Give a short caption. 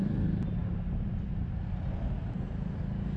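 Motorcycle engine running steadily as the bike is ridden, with wind and road noise and other traffic around.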